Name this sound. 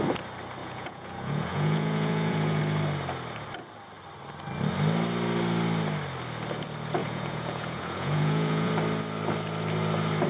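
car engine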